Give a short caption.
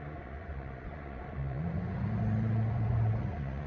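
An engine running over a steady rushing noise.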